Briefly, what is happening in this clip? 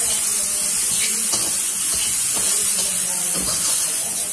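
Chopped vegetables sizzling as they are stir-fried in a wok, a steady frying hiss under the scrape of a spatula.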